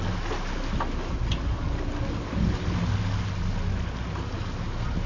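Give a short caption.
Sportfishing boat's engines running with a low hum, over the wash of water from the wake and wind on the microphone.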